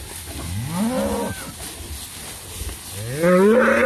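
Cattle mooing: a short moo rising in pitch about a second in, then a longer, louder moo near the end that rises and holds its pitch.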